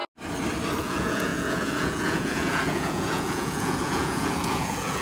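Handheld gas blowtorch running with a loud, steady rushing flame, cutting in abruptly just after the start. It is being turned on the grill fire to get it lit after it would not catch.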